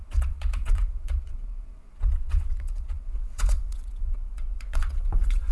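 Typing on a computer keyboard: irregular keystroke clicks, with a low rumble underneath.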